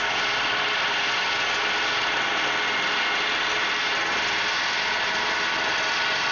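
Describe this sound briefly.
Pneumatic air hammer driving a tube-beading tool, hammering continuously to roll over the ends of steam locomotive boiler fire tubes against the tube sheet. The steel firebox around it rings loudly at several steady pitches over the rapid rattle of the hammer.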